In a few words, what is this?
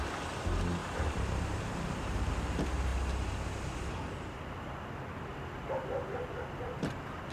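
car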